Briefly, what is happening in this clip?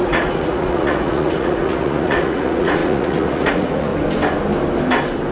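Elevator car travelling in its shaft.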